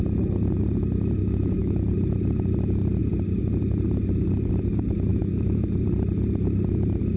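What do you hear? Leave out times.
Motorcycle engine idling steadily, heard close up from a camera mounted on the bike.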